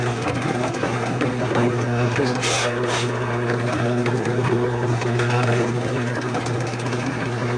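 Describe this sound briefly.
Drill press fitted with a 1/4-inch hollow mortising chisel, switched on just as it begins and running steadily with an even motor hum while the chisel is fed down into an oak post to finish a mortise. A few brief scraping bursts come as the chisel cuts the oak.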